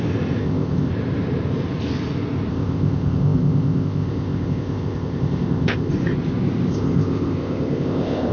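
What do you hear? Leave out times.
Four-wheel-drive pickup truck driving slowly: a steady low engine and road rumble.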